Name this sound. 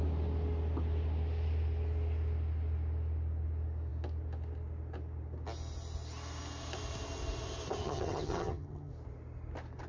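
cordless drill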